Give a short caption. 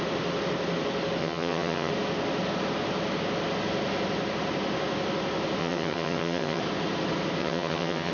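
Mark VII Aquajet GT-98 touchless car wash spraying high-pressure water over a pickup: a steady hiss of spray with a faint steady hum underneath.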